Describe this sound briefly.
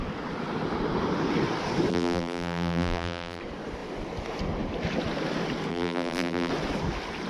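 Small waves washing up onto a sandy shore, with wind buffeting the microphone.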